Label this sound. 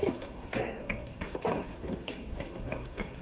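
engine parts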